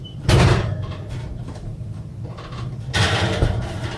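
Oven door pulled open with a sudden clunk about half a second in, followed by a second, longer noisy clatter just past three seconds.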